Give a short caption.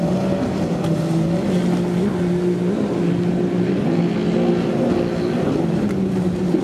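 Jet ski engines running at racing revs, their pitch rising and falling with the throttle.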